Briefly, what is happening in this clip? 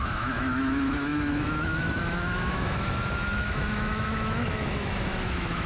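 Rotax Junior Max kart's 125 cc single-cylinder two-stroke engine running flat out on a lap.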